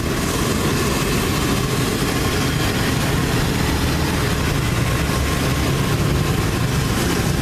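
Busy street traffic: motorcycle and car engines running steadily as they pass close by.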